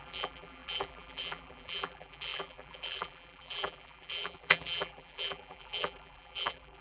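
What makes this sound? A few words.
ratchet spanner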